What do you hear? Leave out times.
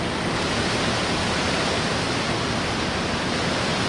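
Steady, even rushing noise of outdoor ambience, unchanging throughout, with no distinct events.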